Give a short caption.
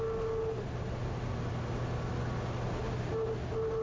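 Cabin sound of a 2004 New Flyer DE60LF diesel-electric hybrid articulated bus under way: a steady rumble of its Caterpillar C9 diesel and road noise.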